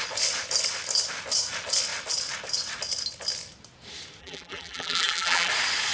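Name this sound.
winnowing tray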